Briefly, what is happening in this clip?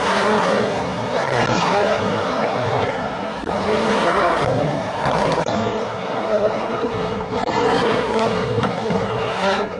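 Supercharged 1000 hp V8 of a Holden Commodore drift ute revving hard and rising and falling in pitch again and again while it drifts and does burnouts, with tyres squealing.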